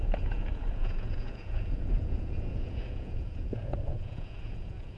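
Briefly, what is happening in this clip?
Wind rushing over the microphone of a camera on a moving chairlift chair, a steady low rumble.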